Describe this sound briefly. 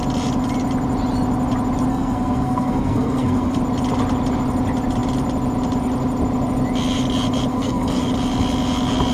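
Boat's outboard motor running steadily at low speed, a constant even hum.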